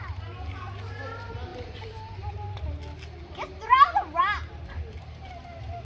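A child's voice and faint chatter, with two short high-pitched calls about three and a half seconds in, over a steady low rumble.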